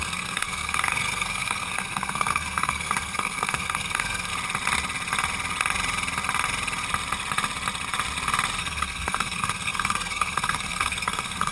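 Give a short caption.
Briggs & Stratton Raptor kart engine idling steadily while the kart sits still.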